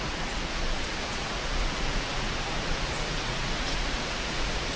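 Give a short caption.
Steady rushing hiss of wind on the microphone, with a low rumble underneath and a rustle of dry woodland through it.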